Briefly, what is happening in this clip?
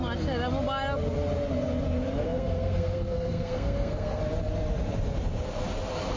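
A voice singing long, drawn-out notes with wavering ornaments and slow pitch glides, over the steady low hum of a car driving.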